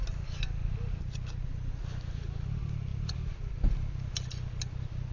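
Light metallic clicks and clinks of thin metal rods being pushed into the holes of a knock-down fire pit frame, about a dozen scattered ticks, over a steady low rumble.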